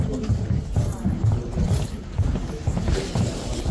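Handling noise on the camera's microphone as a hand and a jacket sleeve press, rub and bump against it: irregular muffled thumps and rustling, with two sharper knocks about one and a half and two and a half seconds in.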